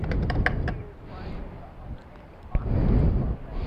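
A fuel pump nozzle being hung back on the pump, a quick run of clicks and clatter in the first second, over a low rumble that grows louder near the end.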